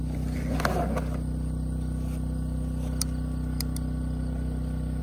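Steady low mechanical hum, with a few sharp clicks about a second in and again around three and four seconds in.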